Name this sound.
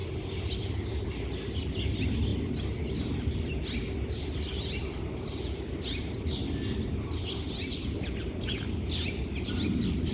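birds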